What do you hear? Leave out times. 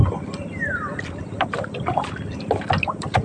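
Fishing net being hauled by hand over the side of a wooden outrigger boat.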